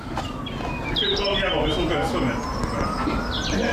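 A black vintage car pulling into the yard, its gearbox whining with a pitch that falls and then rises again. Birds chirp in the background.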